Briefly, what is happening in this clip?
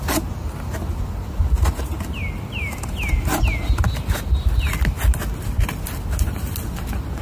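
Scissors cutting through cardboard, a series of irregular crisp snips.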